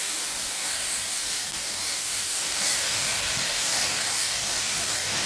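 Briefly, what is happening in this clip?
Steady hiss of steam escaping from an LMS 3F 'Jinty' 0-6-0 tank engine standing at the platform.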